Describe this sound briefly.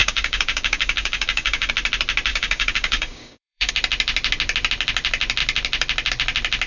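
Fast typing on a Monsgeek M1W mechanical keyboard modded with Tempest tape, plate and PCB foam and polyfill, fitted with Akko Piano V3 Pro linear switches and PBT keycaps.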